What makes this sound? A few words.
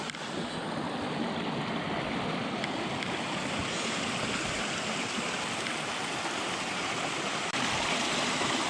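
stream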